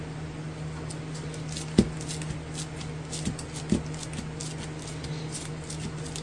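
Crumpled, ink-aged paper being pressed and smoothed down by hand onto a glued tag: faint rustling and scratching, with a soft thump about two seconds in and another about two seconds later, over a steady low hum.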